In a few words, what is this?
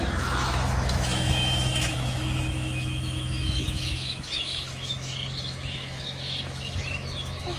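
birds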